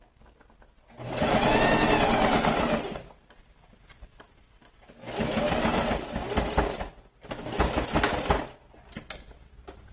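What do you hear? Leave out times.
Electric sewing machine stitching in four short runs with pauses between, its motor speeding up and slowing in each run, the stop-start pace of topstitching around a curved seam.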